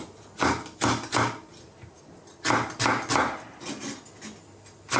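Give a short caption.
Chef's knife slicing long green peppers into strips on a wooden cutting board: quick runs of three to five crisp knocks of the blade on the board.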